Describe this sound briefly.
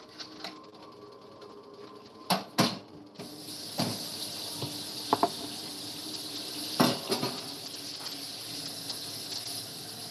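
Kitchenware knocked and set down on a counter: several sharp knocks and clatters.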